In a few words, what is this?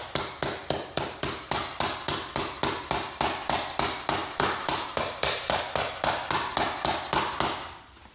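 mallet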